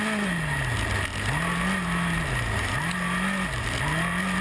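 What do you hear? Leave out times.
Midget race car engine heard onboard during hot laps.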